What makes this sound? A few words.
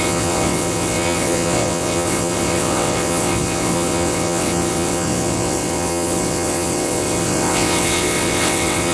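CNC router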